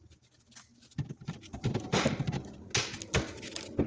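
A metal pry bar being worked between a wooden cabinet face frame and the cabinet box to pry the frame loose. About a second in, scraping and creaking wood begin, followed by a few sharp knocks.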